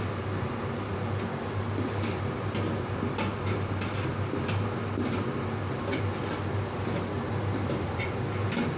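Wooden spatula scraping and tapping against a stainless steel steamer tray while turning steamed glutinous rice: light irregular clicks over a steady hiss.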